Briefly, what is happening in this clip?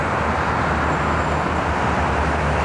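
Steady vehicle noise: a continuous rumbling hiss with a low hum that shifts in pitch a few times.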